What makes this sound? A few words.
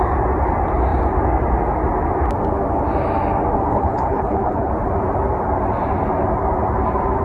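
outdoor ambience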